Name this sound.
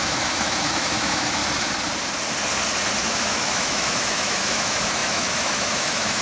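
waterfall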